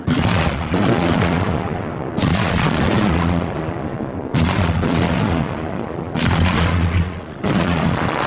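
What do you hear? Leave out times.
Aerial fireworks being fired in quick succession.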